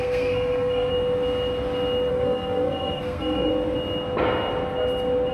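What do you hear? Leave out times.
Ride-on industrial floor sweeper running with a steady high whine over a rumble while its high-dump hopper is raised to tip sawdust out.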